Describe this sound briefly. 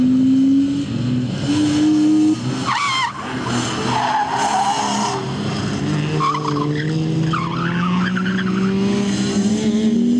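BMW E36 320's straight-six engine revving hard, its pitch climbing and dropping back again and again through gear changes, with tyres squealing and skidding through the corners.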